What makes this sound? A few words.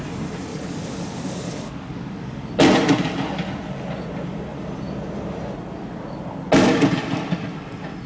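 explosion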